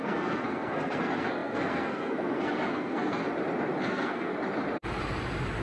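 BR Class 485/486 ex-London Underground electric train passing close by, its wheels clacking over the rail joints about twice a second. It cuts off abruptly near the end, giving way to a steadier low rumble.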